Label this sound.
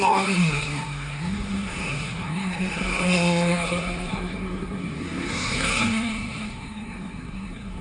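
motorcycle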